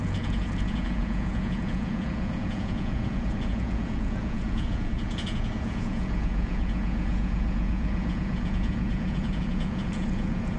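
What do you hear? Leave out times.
Inside a Solaris Urbino 12 city bus: the engine and drivetrain run steadily under a heavy low rumble of road noise.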